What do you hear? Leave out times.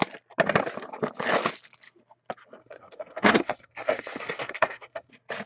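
Foil-wrapped trading card packs crinkling and rustling in uneven bursts as they are pulled from a box and stacked by hand.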